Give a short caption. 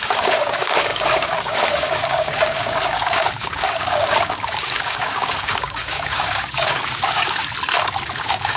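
Lumps of wet gravel and sand crumbled by hand into a basin of water: a continuous gritty trickling and splashing as the grit pours into the water, broken by a few brief pauses.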